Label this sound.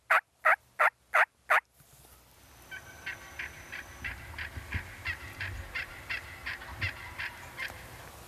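turkey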